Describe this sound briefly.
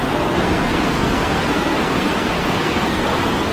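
Waterfall's rushing water, a steady, even noise.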